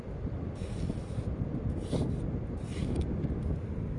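Metal hand trowel scraping and digging into wet sand, a few short scrapes about a second apart, over a steady rumble of wind on the microphone.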